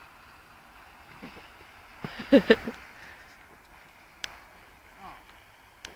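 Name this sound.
laughter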